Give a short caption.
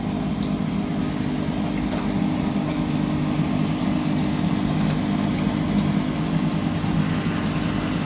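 Aquarium filter pump running: a steady hum with water flowing through the tank.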